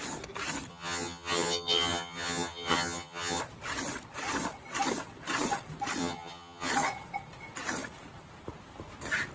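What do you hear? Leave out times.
Goat being milked by hand.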